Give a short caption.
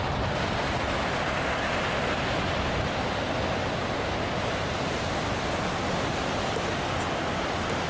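Ocean surf breaking on a beach, a steady wash that swells and eases slowly, with wind rumbling on the microphone.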